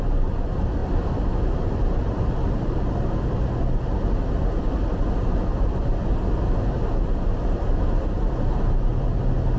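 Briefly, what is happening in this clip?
Road noise inside a moving car's cabin on a snowy, wet highway: a steady low rumble of tyres and engine hum.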